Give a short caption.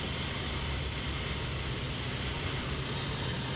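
Light single-engine propeller aircraft in flight, its engine and propeller running steadily at a constant pitch, heard from inside the cockpit.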